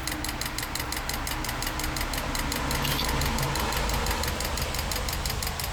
berlin: urbanstraße - the city, the country & me: broken outside lamp
the city, the country & me: august 15, 2010